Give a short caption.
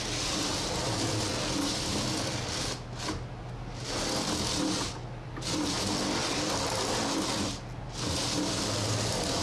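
Replacement gear motor of an R2-D2 replica's dome drive whirring as it turns the dome plate on its Rockler ring bearing.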